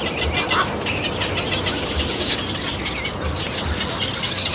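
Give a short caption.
Little egret chicks calling at the nest.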